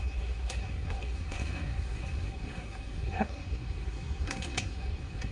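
A piece of wire being twisted around a forklift's axle mount by gloved hands: scattered light metallic clicks and clinks of wire against the cast metal, over a steady low hum.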